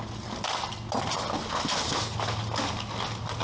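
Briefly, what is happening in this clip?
Steel plate armour and weapons clanking and clashing in armoured combat sparring.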